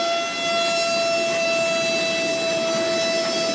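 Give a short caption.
Helicopter rotor and engine noise.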